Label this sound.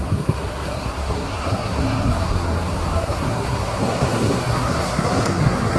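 truck engine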